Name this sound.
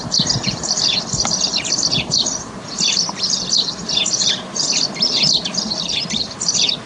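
birds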